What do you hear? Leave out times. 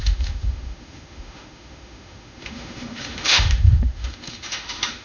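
Tennis string rasping as cross strings are pulled through the main strings of a racket clamped in a stringing machine. The pulls come as a series of brief scraping zips, with knocks and clicks from the machine and its clamps between them.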